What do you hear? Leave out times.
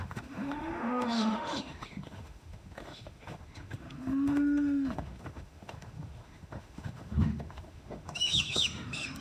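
Cattle mooing several times.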